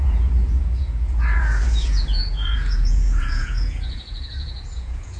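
Birds calling outdoors: three harsh crow caws about a second apart, scattered high chirps, and a rapid high trill about three and a half seconds in. Under them a low wind rumble on the microphone fades out about three and a half seconds in.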